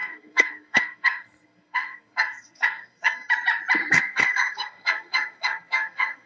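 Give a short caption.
Pileated woodpecker calling.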